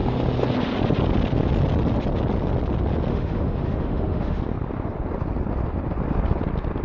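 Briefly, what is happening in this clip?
Wind rushing over the microphone of a camera held out of a car driving at speed, over engine and road noise.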